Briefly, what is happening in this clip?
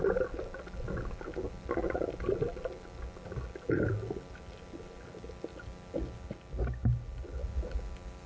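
Muffled underwater sound through an action camera's waterproof housing: irregular gurgling and rumbling of water moving against the case, with scattered sharp clicks and knocks.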